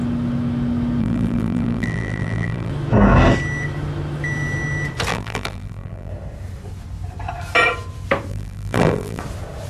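A microwave oven hums as it runs, stops, and beeps three times to end its cycle, with a short loud burst of noise just after the first beep. Its door then clicks open, and a few sharp clunks follow near the end as it is handled.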